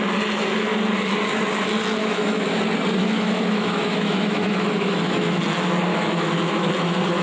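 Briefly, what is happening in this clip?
Pure Stock race cars running at speed around a short oval track, several engines overlapping, their pitch rising and falling as the cars go through the turns and onto the straights.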